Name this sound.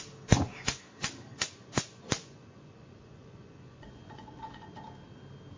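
stove igniter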